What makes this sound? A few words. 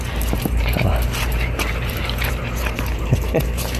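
dog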